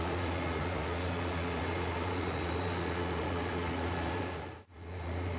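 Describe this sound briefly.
Steady low hum of idling diesel trains standing at a station platform.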